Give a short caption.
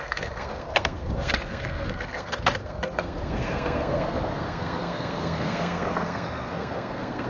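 Skateboard wheels rolling on sidewalk concrete.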